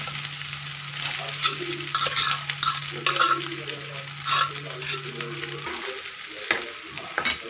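A steel spoon scraping and stirring cooked rice into an egg and masala mixture in a steel kadai, in repeated strokes with a few sharp clinks near the end. A low steady hum runs under it and stops about five and a half seconds in.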